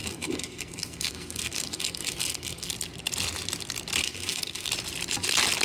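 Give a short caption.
Plastic wrapper of a trading-card pack crinkling and tearing as it is pulled open by hand.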